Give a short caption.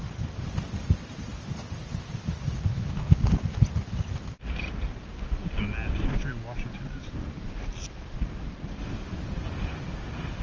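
Wind rumbling on a body-worn camera's microphone, with a hiker's uneven footsteps on bare granite.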